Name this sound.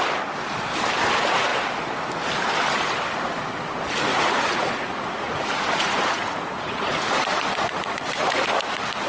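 wind and waves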